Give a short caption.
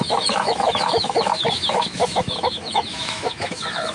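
Chickens clucking, with rapid high chirps all the way through.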